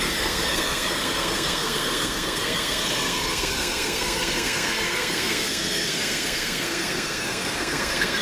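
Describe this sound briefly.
Turbine-powered radio-controlled model Kaman K-MAX helicopter running close to the ground: a steady turbine whine over the rush of its twin intermeshing rotors.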